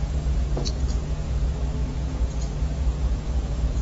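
A few faint clicks from a computer mouse and keyboard as an entry is typed into a spreadsheet, over a low steady hum, near silence.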